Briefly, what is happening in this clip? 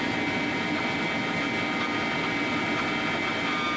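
Helicopter in flight, heard from inside the cabin: a steady drone of engine and rotor with a constant high whine over it.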